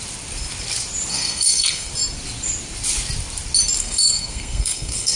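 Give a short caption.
Light metallic clinks and jingles at irregular moments from metal on a moving Sri Lankan elephant.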